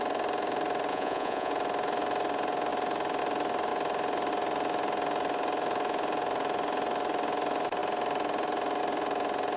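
Film projector running: a steady mechanical whir with a fine, fast clatter. It dips very briefly about eight seconds in.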